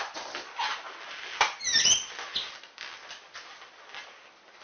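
Latex modelling balloon squeaking and rubbing under the fingers as it is twisted and knotted, with a cluster of high, wavering squeaks about two seconds in.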